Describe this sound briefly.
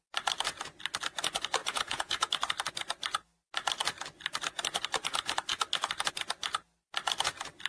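Computer keyboard typing: rapid, steady keystroke clicks in runs broken by three short pauses.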